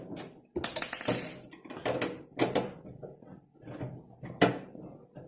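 Screwdriver working the power-supply mounting screws out of a steel PC case: irregular metallic clicks and scrapes, with a longer rasping burst about a second in.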